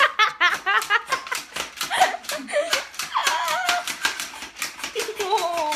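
A girl laughing hard in quick, repeated bursts, with high-pitched giggles and squeals.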